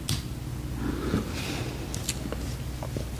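One sharp click a little under half a second in: the Scott Archery Little Goose II wrist trigger release firing, its jaw snapping open at a light touch of a trigger set to short, touchy travel. A couple of very faint ticks follow; otherwise near silence.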